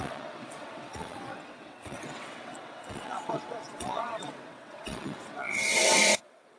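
Ice hockey arena sound: crowd chatter with sharp knocks of sticks and puck on the ice and boards every second or so. Near the end a louder rising swell of noise cuts off suddenly, followed by a few more knocks.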